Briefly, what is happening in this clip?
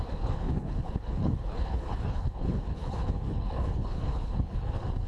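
Steady wind rushing over the microphone of a camera on a moving road bike, a continuous low rumble mixed with road noise.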